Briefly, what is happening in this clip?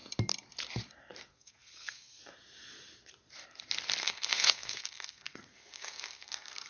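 Aluminium foil crinkling and crackling in bursts as it is crumpled and unwrapped by hand.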